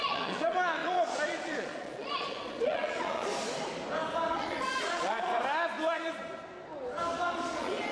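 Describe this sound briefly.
Several voices calling out and shouting over one another, echoing in a large hall, with scattered sharp thuds of gloved punches and kicks landing.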